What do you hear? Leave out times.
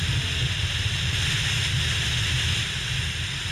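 Motorcycle riding at road speed.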